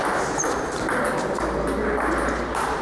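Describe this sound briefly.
Table tennis ball clicking back and forth between the bats and the table during a practice rally: a string of short, sharp ticks at uneven spacing.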